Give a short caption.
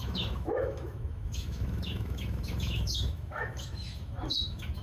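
Small aviary birds, Gouldian finches and Rosy Bourke's parakeets, chirping in many short high calls throughout.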